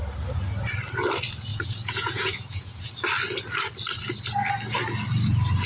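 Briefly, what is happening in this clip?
A hand squeezing and kneading a wet mash of banana peels and oilcake in a plastic bucket.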